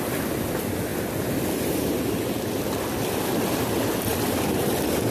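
Choppy sea waves washing and breaking against rocks: a steady rushing noise that grows slightly louder toward the end.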